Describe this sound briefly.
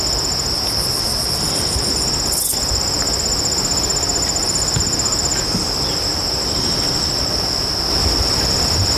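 Insect chorus, crickets by the sound of it: one steady high-pitched drone.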